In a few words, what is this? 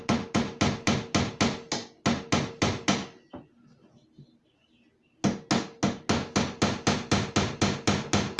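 nail tapping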